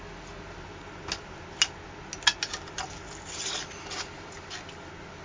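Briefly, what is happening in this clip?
Light clicks and a short scrape of small tools and containers being handled on a workbench while the primer composition is scooped into a silicone cup.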